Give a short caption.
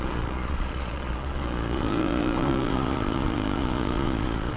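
Aprilia RS 125 single-cylinder four-stroke motorcycle engine running steadily at low speed, heard from the rider's seat.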